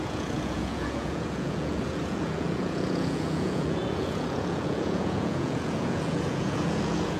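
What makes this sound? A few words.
traffic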